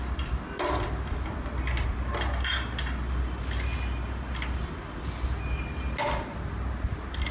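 Small metal clicks and knocks of hardware being fitted: screws and nuts and the sheet-metal case of a power supply handled against a 3D printer's metal frame. The sharpest knocks come about half a second in and about six seconds in, over a steady low hum.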